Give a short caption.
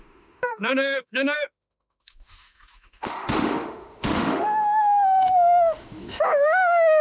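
A hunting dog gives a quick run of barks.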